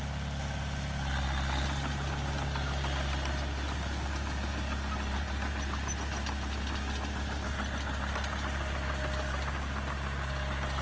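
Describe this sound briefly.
Diesel engine of a small Komatsu D20A crawler bulldozer running steadily as it pushes and grades dirt.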